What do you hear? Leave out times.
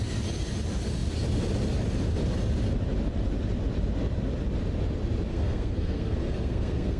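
Freight train cars, autoracks and gondolas, rolling past: a steady rumble of steel wheels on rail.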